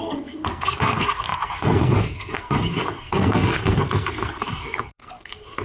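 Fingertip rubbing over the clear-coated plastic body shell of a model car, polishing out small grit bumps in the gloss coat. The rubbing comes in short noisy strokes, with a knock as the shell is handled right at the start.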